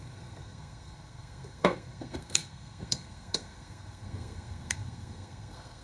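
Sharp small metallic clicks, about five in three seconds with the first the loudest, as a piston ring is worked by hand into its groove on a Honda GX390 piston.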